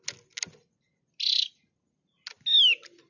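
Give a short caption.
Female opior jawa (Javan grey-throated white-eye) calling to a male.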